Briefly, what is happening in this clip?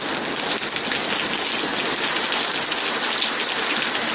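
Heavy rain falling steadily.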